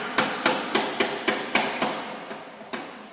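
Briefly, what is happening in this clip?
Hammer tapping out a dent in the sheet-metal front left fender of a Volkswagen Golf, at the wheel arch. A few separate knocks come first, one with a brief metallic ring.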